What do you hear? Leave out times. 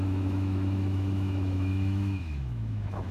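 Quad bike engine running at steady high revs.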